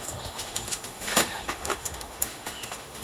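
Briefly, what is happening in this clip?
Loose saw chain clicking and rattling against the guide bar of a Husqvarna 365 chainsaw, handled by hand during a chain change with the engine off.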